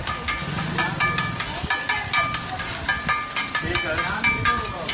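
Metal spatula scraping and striking a large flat griddle, two to three ringing clangs a second, while egg scrambled beside boiled noodles sizzles on the hot surface.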